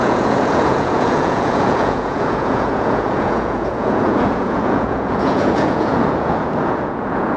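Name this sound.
road traffic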